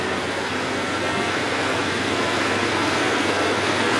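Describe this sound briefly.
Diesel locomotive approaching slowly, its engine running with a steady rumble that grows gradually louder as it nears.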